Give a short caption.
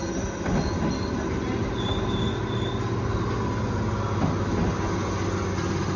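Keisei 3400-series electric train running as heard from the driver's cab as it pulls away from a station: a steady low motor and gear hum with rail and wheel noise, and an occasional click from the track.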